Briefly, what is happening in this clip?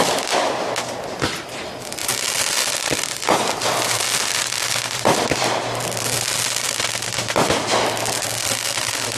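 Consumer aerial fireworks going off one after another: many sharp bangs of bursting shells spread through the whole stretch, with a hissing, crackling rush between them as the rising trails and sparks burn.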